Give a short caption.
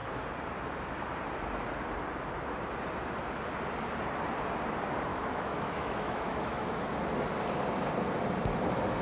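Street traffic running steadily.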